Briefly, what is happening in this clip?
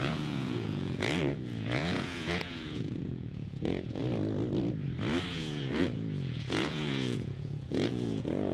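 Husqvarna FC450's single-cylinder four-stroke engine revving hard on a supercross track, its pitch rising and falling over and over as the throttle is opened and chopped through jumps and turns, with clatter between the revs.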